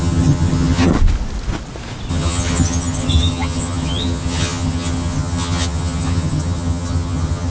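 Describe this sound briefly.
Outdoor ambience.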